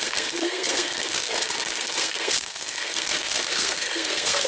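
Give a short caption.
Small plastic bags of plastic beads crinkling and rustling as they are handled and set into a plastic drawer, with many small clicks and taps. A few faint, low cooing calls sound in the background.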